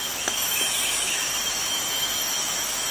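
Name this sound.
insects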